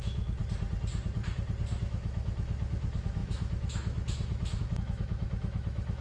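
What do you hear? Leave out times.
Royal Enfield Classic 350's single-cylinder engine idling steadily with a quick, even low pulse.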